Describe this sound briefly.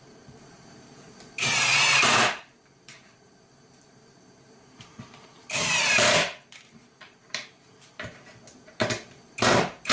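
Cordless drill driving drywall screws into a plywood drawer box.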